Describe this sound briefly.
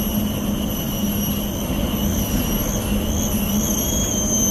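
Steady low rumble with a few thin, steady high-pitched tones over it.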